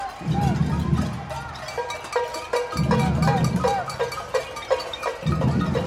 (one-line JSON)
{"title": "Französische Straße, Berlin, Deutschland - sounds of demonstration", "date": "2019-01-19 14:05:00", "description": "Berlin, Französische Straße, sounds of a demonstration against industrial agriculture, and for an ecological agricultural change\n(Sony PCM D50)", "latitude": "52.52", "longitude": "13.40", "altitude": "36", "timezone": "Europe/Berlin"}